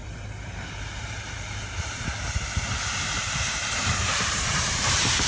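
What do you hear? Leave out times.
Kayak hull sliding down a snowy slope: a scraping hiss that grows steadily louder as it comes closer.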